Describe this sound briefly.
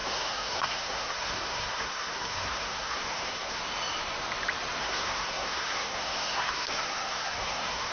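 River water rippling and washing around a Wilderness Systems Tarpon 100 sit-on-top kayak moving down a shallow riffle.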